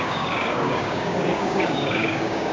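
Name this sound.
ride ambience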